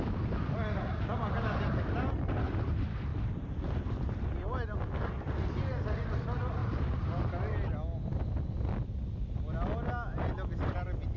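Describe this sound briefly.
Strong wind buffeting the microphone on an open beach, a heavy steady rumble.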